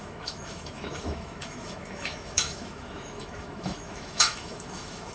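Eating with the hands from steel plates: rice and fish curry squished between the fingers, with scattered small clicks and ticks, the sharpest about two and four seconds in.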